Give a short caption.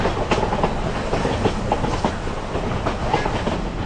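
Narrow-gauge passenger coach rolling behind a steam locomotive: a steady rumble with wheels clicking over the rail joints.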